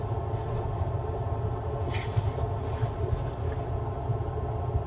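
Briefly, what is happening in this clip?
A steady low machine hum with scattered light clicks and taps of tools and parts handled on a workbench.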